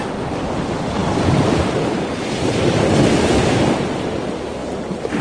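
Ocean waves washing in a steady rush that swells about halfway through, eases, and swells again near the end.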